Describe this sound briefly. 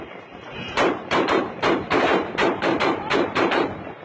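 Several rifles fired into the air together, a celebratory volley. It starts as a dense run of overlapping shots.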